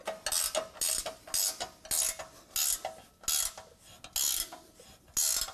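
Hand ratchet wrench clicking in about eight short bursts of back-strokes, roughly half a second to a second apart, as the bumper mounting bolts are tightened.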